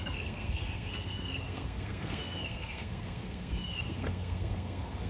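Young turkey poults peeping: short, high chirps repeated every second or so, some rising and some falling.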